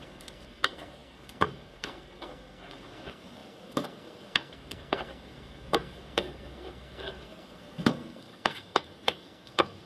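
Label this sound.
utensils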